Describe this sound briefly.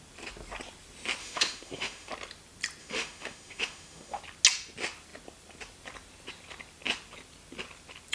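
A person chewing a mouthful of herring salad with fresh courgette and red paprika, close to the microphone. Many short, irregular crunches.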